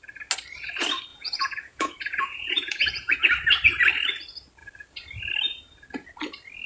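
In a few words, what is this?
bird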